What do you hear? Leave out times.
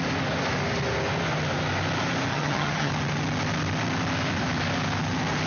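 Race car engines running loud and continuously, their pitch wavering as the cars rev and lift around the track.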